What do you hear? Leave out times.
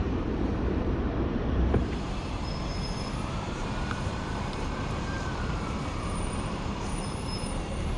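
Road traffic on a city street: cars and buses driving past, as a steady rumble.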